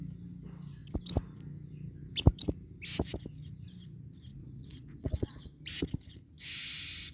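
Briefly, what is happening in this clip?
Female blue-crowned hanging parrots (serindit) calling: short, high-pitched chirps in quick clusters of two to four.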